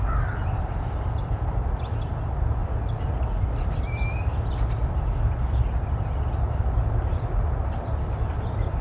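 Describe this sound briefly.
Outdoor ambience of birds calling now and then.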